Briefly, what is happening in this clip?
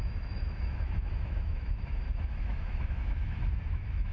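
Freight train wagons rolling past, a heavy steady rumble with a thin steady high whine running over it.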